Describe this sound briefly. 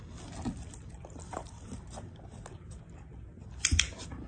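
Large black dog panting.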